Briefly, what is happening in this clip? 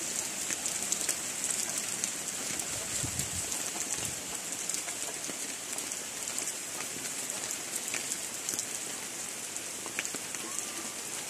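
Heavy stormy rain pouring down on fields and vegetation, a steady dense hiss.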